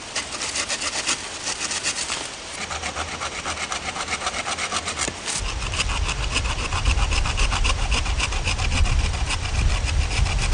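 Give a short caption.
Improvised handsaw, a saw blade lashed with cord into a carved stick handle, cutting through a thin branch. It starts with short, separate strokes.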